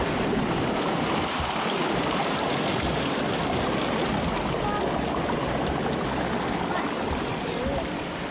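Steady rush of running water: hot spring water flowing among rocks and pools.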